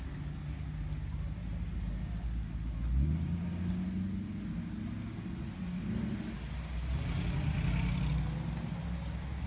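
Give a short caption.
Classic vehicle engines, a hot rod's and a 1950s Ford pickup's, running with a low rumble as they drive slowly past.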